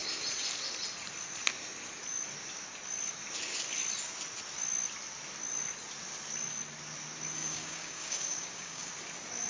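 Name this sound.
insect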